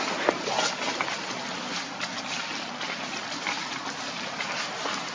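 Steady outdoor hiss with scattered light crackles and clicks, the rustle of dry leaf litter as the monkeys shift about, and one sharper click about half a second in.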